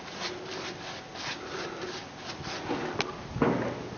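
A small brush scrubbing against a rough textured plaster wall in short repeated strokes, about three a second. Near the end there is a sharp click and then a heavier knock.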